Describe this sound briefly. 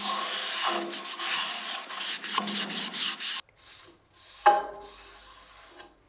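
Hand-held cloth pad, wet with sanding sealer, rubbed in scratchy strokes over the face of a turned wooden platter.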